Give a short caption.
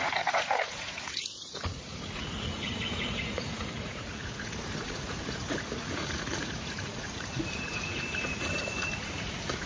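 Water running from an outdoor garden tap, a quiet steady trickle and splash.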